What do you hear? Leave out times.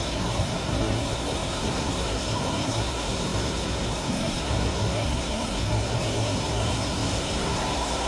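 A de Havilland Canada Twin Otter turboprop seaplane on floats taxiing on the water: a steady propeller and engine drone with a high turbine whine.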